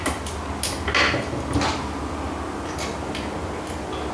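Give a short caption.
Handguard of a Gunpower SSS air rifle being handled and fitted onto the rifle: a string of short clicks and knocks.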